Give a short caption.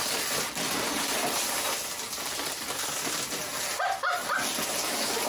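Plastic snack bags, a Chex Mix bag and a Gardetto's bag, being pulled open and crinkled.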